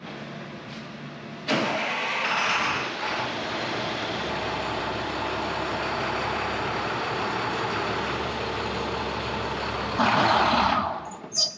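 International 4300's DT466 inline-six diesel engine cranking and catching about one and a half seconds in, then running steadily. It gets louder for about a second near the end, then drops away.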